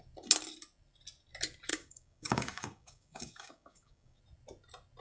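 Scattered light plastic clicks and knocks as a chainsaw's fuel tank cap is unscrewed and set down, with a couple of sharper knocks about half a second and two and a half seconds in.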